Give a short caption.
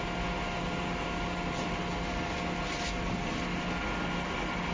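Steady drone of a cargo ship's engine and machinery, a hum with several held tones that does not change.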